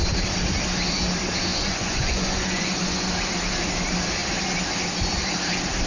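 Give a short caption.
Outdoor ambience.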